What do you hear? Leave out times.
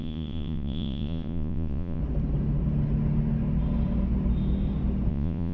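Car engine running and road noise heard from inside a moving taxi, the engine's pitch slowly rising and falling with speed.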